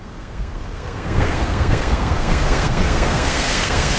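Ocean surf: a rushing of waves starts softly, swells about a second in and keeps washing steadily.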